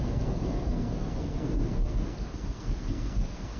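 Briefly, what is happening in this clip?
Thunderstorm.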